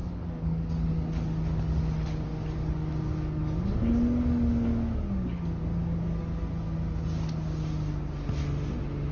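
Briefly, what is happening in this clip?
Alexander Dennis Enviro200 single-deck bus driving, heard from inside the saloon: a steady engine and drivetrain drone over a low rumble.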